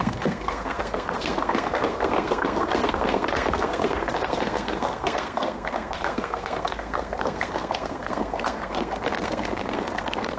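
Hurried footsteps of several people running on a hard street, a dense patter of steps that swells in the middle and then eases.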